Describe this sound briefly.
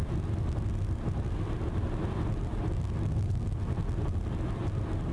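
Steady road and engine noise heard from inside a car cruising on a highway, mostly low in pitch and unchanging throughout.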